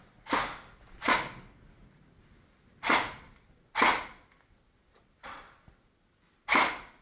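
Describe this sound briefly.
Airsoft guns firing single shots: about seven sharp cracks at uneven intervals, each dying away quickly.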